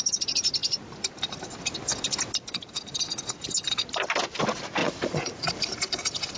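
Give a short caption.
Small metal parts of a variable-geometry turbocharger's vane assembly clinking and rattling as they are handled and fitted into the turbine housing by hand: many light clicks and metallic jingles.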